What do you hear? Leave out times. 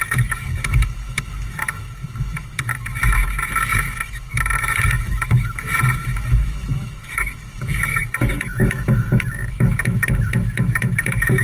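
Wind buffeting the microphone and water rushing along the hull of a J/24 sailing keelboat under way in choppy water.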